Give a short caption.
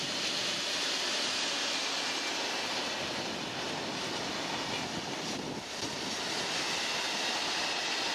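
Class 60 diesel-hauled freight train of covered steel-coil wagons rolling past.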